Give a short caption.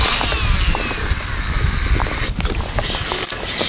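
A cast with a casting rod and reel: a whoosh as the rod swings.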